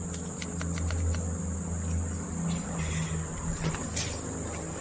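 Steady high-pitched insect drone, with a low hum underneath and a few light clicks.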